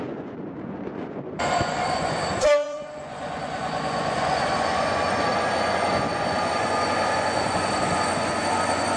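A faint, distant rumble, then an EWS Class 66 diesel locomotive close by. It gives a very short, loud horn toot about two and a half seconds in. It then keeps running past hauling freight wagons, its two-stroke V12 engine working with a steady, loud note and high ringing tones.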